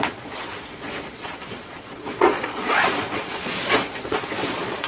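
A fabric backpack being handled and opened for a search: rustling and zipper noises, with a sharp click about two and a half seconds in.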